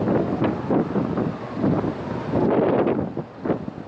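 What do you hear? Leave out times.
Wind buffeting the microphone outdoors, rising and falling in irregular gusts.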